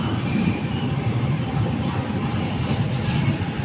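LRT-1 third-generation Kinki Sharyo light rail train pulling into a station, a steady rumble of its wheels on the rails.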